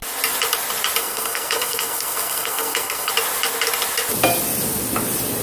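Onions and ground ginger-garlic-green-chili masala paste sizzling in oil in a non-stick frying pan while a flat spatula stirs and scrapes, with many quick light clicks of the spatula against the pan. The paste is being sautéed until its raw smell goes.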